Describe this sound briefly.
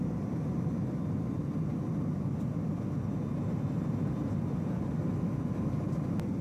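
Steady drone of an aircraft's engines heard inside the cabin, deep and unchanging.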